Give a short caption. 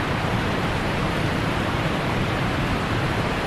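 Steady rush of falling water from a waterfall, an even noise with no pitch and no breaks.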